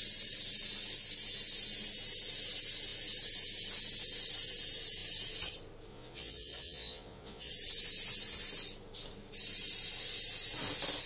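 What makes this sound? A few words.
robot motor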